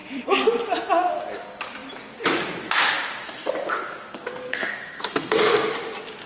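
Clear pitchers and a blender jar knocked and set down on a table, about four sharp clunks, with wordless vocal noises from the performers early on.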